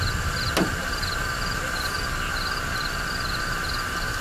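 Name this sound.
insects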